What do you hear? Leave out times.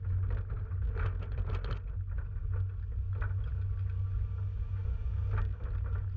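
Empty farm trailer rattling and knocking over a wet road as it is towed, with the Ford 7000 tractor's diesel engine running steadily ahead. A heavy rumble of wind and road runs under it on the trailer-mounted microphone.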